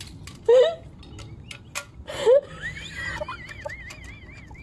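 Two short, loud laughing yelps from a woman among clicks and rustles of scrambling, then a high, wavering whistle from about three seconds in.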